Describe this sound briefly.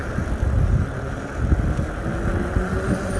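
Steady low rumble of a slowly moving vehicle, with a faint even motor hum over it.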